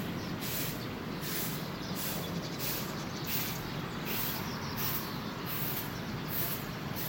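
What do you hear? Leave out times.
Outdoor garden ambience.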